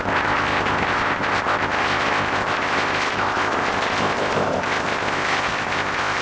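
Steady roar of surf on the beach mixed with wind buffeting the microphone, with one short sharp pop about five and a half seconds in.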